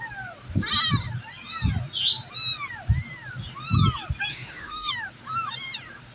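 Several very young kittens meowing, thin high cries that rise and fall, overlapping at several a second: the calls of kittens crying for their mother. Soft low thumps now and then underneath.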